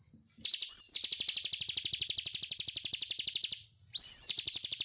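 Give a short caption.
Ciblek kristal (a prinia) singing.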